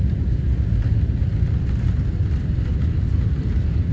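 Inside a jet airliner's cabin during the takeoff roll: a steady, loud, low rumble from the engines at takeoff power and the wheels running down the runway.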